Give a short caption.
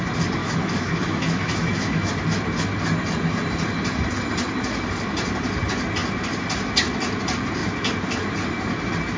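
Pot of chicken and potato curry cooking on a stove.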